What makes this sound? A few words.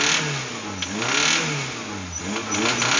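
car engine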